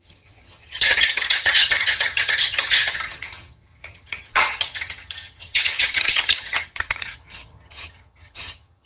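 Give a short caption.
Paper towels rustling and crumpling in bursts as they are pushed and packed into a metal scooter frame, with short scuffs and clicks in between.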